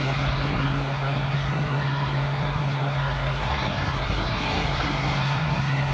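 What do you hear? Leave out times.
Tractor engine and the PTO-driven rice thresher it powers, running steadily under load as the thresher strips grain from the rice straw and blows the straw out onto a pile. A continuous, even drone with a strong low hum.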